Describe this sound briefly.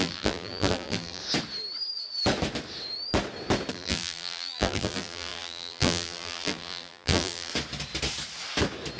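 Fireworks going off in a fast, irregular string of sharp bangs and crackles from rockets and bursting shells.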